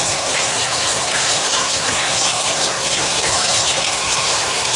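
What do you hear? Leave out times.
Kitchen sink tap running while hands are washed under it.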